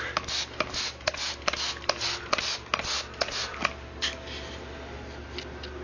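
Hand trigger spray bottle squirting degreaser: quick repeated spritzes of hiss, about three to four a second, growing fewer and fainter over the last couple of seconds.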